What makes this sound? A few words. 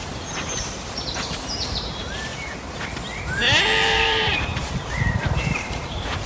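sheep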